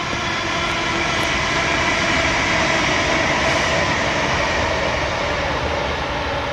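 Aircraft flying over: a steady rushing drone that swells to its loudest around the middle, its tones slowly falling in pitch.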